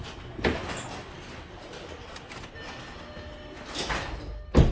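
Overhead garage door closing under its electric opener: a steady running and rattling noise with a few knocks, ending in a heavy thud as the door meets the floor near the end.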